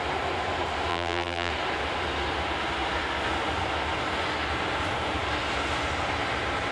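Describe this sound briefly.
Osaka Subway Midosuji Line train, silver cars with a maroon stripe, running along the station platform: a steady noise of wheels and traction motors.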